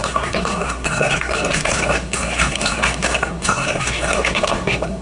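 Metal spoon stirring and scraping thick brownie batter in a stoneware mixing bowl, with small clinks of the spoon against the bowl. Quiet and irregular, dying away near the end.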